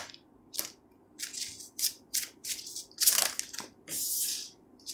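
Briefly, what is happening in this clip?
A deck of tarot cards being shuffled by hand and cards laid down on a wooden desk: a long run of quick, irregular crisp snaps and rustles.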